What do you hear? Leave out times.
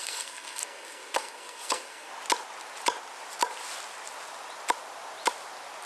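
Wood being chopped by hand.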